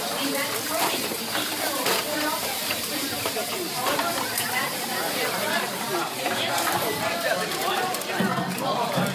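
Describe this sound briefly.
Chatter of many voices from a crowd in a hall, with no one voice standing out, and a few short knocks.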